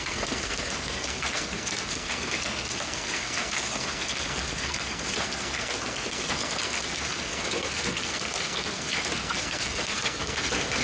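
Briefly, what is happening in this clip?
Heavy storm rain mixed with small hail pelting a wooden deck: a steady hiss packed with sharp ticks.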